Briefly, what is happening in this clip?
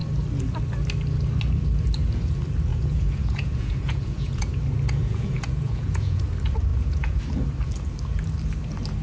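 Mother dog licking a newborn puppy: wet tongue clicks and smacks coming irregularly, over a steady low rumble.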